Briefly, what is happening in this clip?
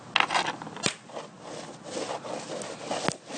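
Nitrogen triiodide, a contact explosive, going off in sharp cracks as it is wiped on the ground.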